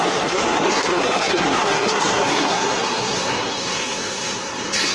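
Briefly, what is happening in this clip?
Eye-drop bottle filling and capping machine running: a steady mechanical clatter of many small rattling clicks as plastic bottles and dropper tips move along the line.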